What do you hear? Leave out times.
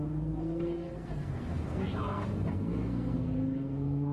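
A race car's engine running at low speed, its note rising gently a couple of times as it creeps forward. Crowd voices, laughter and shouts sound over it.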